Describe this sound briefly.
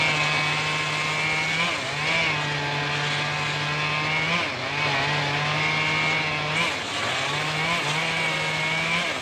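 Homemade engine-driven circular saw running continuously.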